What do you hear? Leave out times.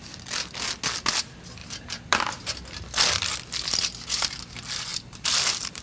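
Sheets of aluminium foil crinkling in short crackles, several times over, as they are handled and folded around strands of hair during foil highlighting.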